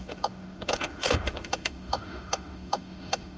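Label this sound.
hazard flasher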